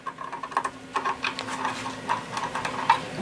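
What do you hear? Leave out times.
Hand screwdriver driving small screws into a metal instrument faceplate: a run of faint, irregular clicks and ticks as the blade seats and the screws turn.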